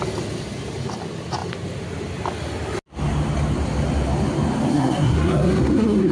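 Road traffic noise, cut off abruptly about two and a half seconds in. It resumes, and a passing vehicle's engine grows steadily louder toward the end.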